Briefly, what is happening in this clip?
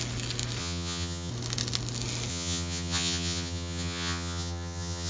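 Omelet sizzling quietly in a nonstick frying pan on low heat, with occasional light clicks and scrapes from a silicone spatula and fork as it is rolled. A steady low hum runs underneath.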